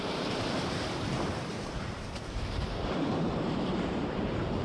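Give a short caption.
Ocean swell surging and washing over a rock shelf, with wind buffeting the microphone.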